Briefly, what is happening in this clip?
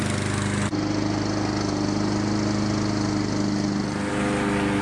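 Hayter 41 Pro petrol rotary lawn mower engine running steadily at cutting speed as it mows grass. Its tone changes abruptly several times.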